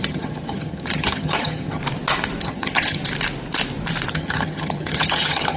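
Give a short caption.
A clear plastic sleeve crinkling and crackling irregularly as fingers handle it and work its taped flap open.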